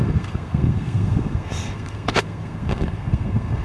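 Low wind noise on a handheld phone microphone with footsteps on pavement while walking, and a quick pair of sharp clicks a little past halfway.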